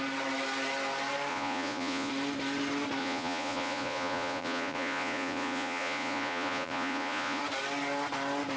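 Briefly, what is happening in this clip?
Ford Falcon XR6's straight-six held at steady high revs through a burnout, rear tyres spinning and squealing.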